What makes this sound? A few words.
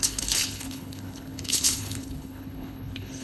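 room tone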